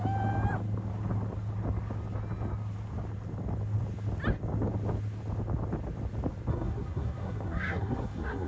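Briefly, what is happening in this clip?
Motorboat engine running steadily at speed, with wind buffeting the microphone and the wake churning. A few brief shouts and whoops from riders on a towed inflatable banana boat rise above it.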